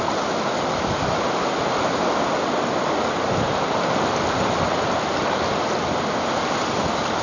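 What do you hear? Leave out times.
Sea waves washing in and breaking on a rocky shore: a steady rush of surf, with a few low wind thumps on the microphone.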